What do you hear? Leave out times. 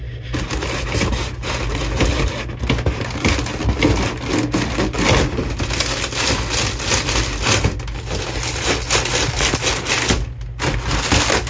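Mylar foil balloon crinkling and crackling as hands squeeze and press it to push the air out, with two short pauses.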